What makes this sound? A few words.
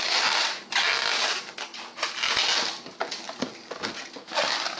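balloon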